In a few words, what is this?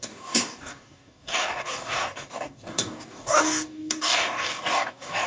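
stirring pot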